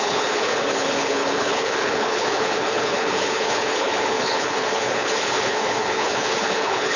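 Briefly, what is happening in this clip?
Water pouring and splashing as a whole dressed duck on a wire hook is dipped into and lifted out of a large steel pot of steaming water, over a steady hiss.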